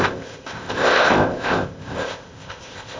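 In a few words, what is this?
power tools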